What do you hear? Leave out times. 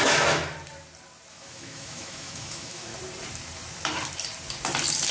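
A potato-and-pea puri (khasta) deep-frying in hot oil in a small wok.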